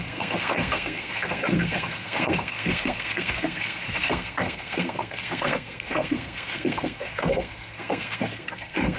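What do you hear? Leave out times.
Water slapping and splashing against the hull of a small fishing boat at sea, in irregular knocks and splashes with no steady rhythm.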